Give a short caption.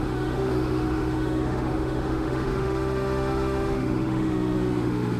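Yamaha MT-15's 155 cc single-cylinder engine running through a loud exhaust while the bike cruises at about 50 km/h. The engine note dips a few times and picks up again.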